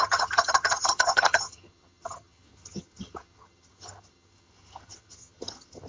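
Dry treats rattling inside a rubber dumbbell treat-feeder toy as it is shaken, a fast, loud clatter for about two seconds. After that come only scattered soft clicks and knocks.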